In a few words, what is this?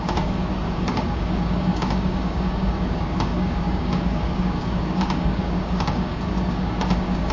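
keyboard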